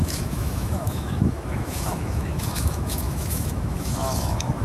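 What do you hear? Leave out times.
Steady low rumble with scattered small clicks and rustles of spinach plants being dug out of soil with a hand trowel and dropped into a plastic basket.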